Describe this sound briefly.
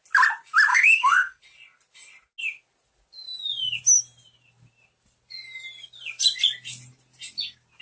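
Male white-rumped shama singing.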